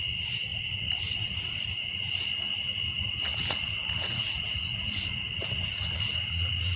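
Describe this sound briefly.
Steady chorus of night insects, a continuous high trill at two pitches.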